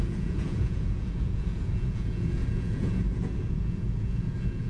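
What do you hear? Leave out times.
Empty covered hopper cars of a freight train rolling past at a grade crossing: a steady, unbroken sound of wheels on rail, with most of its weight low down.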